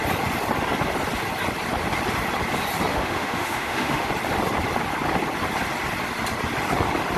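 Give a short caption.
Passenger train running along the track: a steady rumble of wheels on rails mixed with air rushing past the open window.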